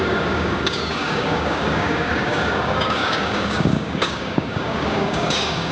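Heavy dumbbells set down on the gym floor after a set of presses: a couple of heavy thuds about four seconds in, with metal clinks of weights before and after, over a steady gym din.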